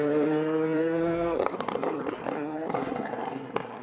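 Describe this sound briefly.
Rally cars at full throttle on a gravel forest stage, first a Mitsubishi Lancer Evolution IX. Each engine's pitch climbs and drops back at every upshift as the car accelerates through the gears.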